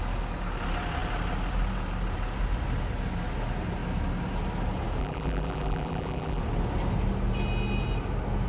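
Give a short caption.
Heavy diesel engine of a Hyundai Robex 215L crawler excavator running steadily while digging.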